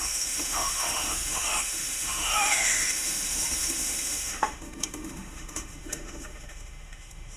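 Sink faucet running with water splashing as a newborn's hair is rinsed; about four and a half seconds in there is a click and the running water stops suddenly.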